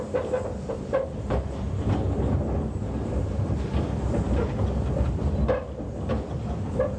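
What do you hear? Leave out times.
Narrow-gauge rail vehicle running along the track: a steady rumble with frequent clicks of the wheels over the rail joints.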